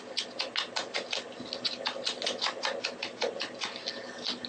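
Rapid light clicking taps, about five or six a second, as the edges of small card-stock squares are tapped against a Tim Holtz Distress Ink pad to ink them. One sharper, louder tap comes near the end.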